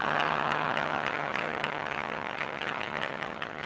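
A large theatre audience applauding, loudest at the start and slowly dying away.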